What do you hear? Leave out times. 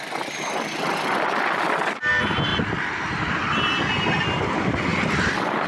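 City road traffic heard from a moving two-wheeler: a steady rush of engine, tyre and wind noise from the ride and passing vehicles, with a few brief high beeps.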